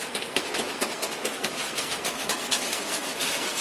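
Hands patting and pressing a wet wool felt heart on bubble wrap: faint, quick, irregular soft pats and clicks.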